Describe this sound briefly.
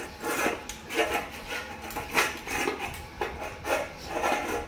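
Two pugs scuffling and wrestling on a concrete floor.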